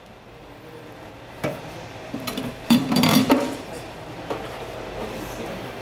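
Metal clinks and knocks of a beer-line cleaning hose and its fittings being handled against a stainless-steel draft bench, a few sharp knocks between about two and four seconds in.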